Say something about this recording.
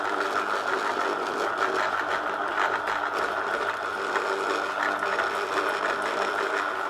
Squeezer Braun sound recorded with Sennheiser MKH 416 and Zoom F8 as recorder.